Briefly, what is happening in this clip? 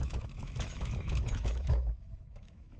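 A full-suspension mountain bike ridden fast down a dry, rocky dirt trail, heard from a rider-mounted camera: tyres rumbling and skidding over dirt and rocks, with frequent knocks and rattles from the bike as it hits roots and stones.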